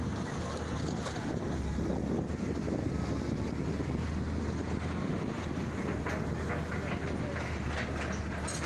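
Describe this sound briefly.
Caterpillar M318 wheeled excavator's diesel engine running steadily under working load as it digs and loads rubble stones into a dump truck.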